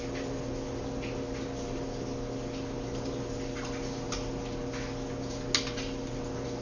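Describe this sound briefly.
Hand wrench ratcheting and clicking as the Torx screws holding a Harley-Davidson stator are run in and torqued.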